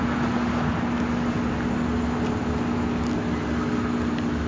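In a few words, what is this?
road traffic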